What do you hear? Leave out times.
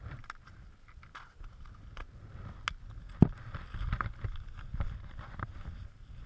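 Wind rumbling on the microphone.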